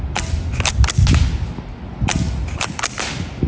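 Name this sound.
airsoft rifle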